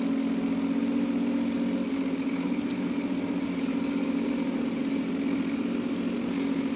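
Steady low mechanical hum, like a motor or appliance running, holding an even pitch throughout.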